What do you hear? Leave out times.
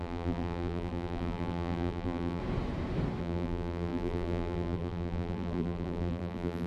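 Running noise inside an old JNR-type electric local train moving at speed.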